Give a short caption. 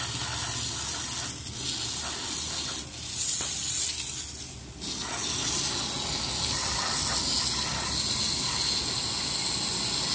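High-pressure water jet hissing and splashing against a stripped Maruti XL6 engine block as it is washed down, over a steady low hum, breaking off briefly a few times.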